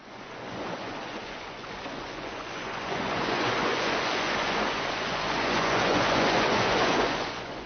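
Surf washing on a beach, a steady rush of waves that fades in at the start, swells through the middle and fades away near the end.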